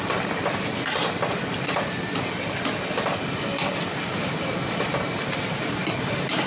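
Metal ladle clinking against the inside of a stainless steel pot as soup is stirred: light, irregular clicks, about a dozen, the sharpest about half a second in and another near the end.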